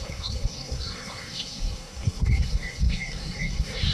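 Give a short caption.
Wind gusting over the microphone in irregular low rumbles, with small birds chirping faintly in the background.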